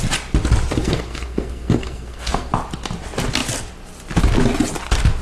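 Sealed trading-card boxes being pulled out of a cardboard shipping case and set down on a table: cardboard rubbing and a run of light knocks and thuds, with a cluster of them near the end.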